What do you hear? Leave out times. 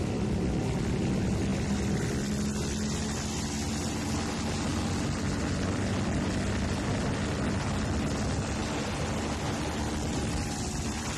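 Small motorbike-type engine of a motorized kick scooter running as it is ridden, with wind rushing on the microphone.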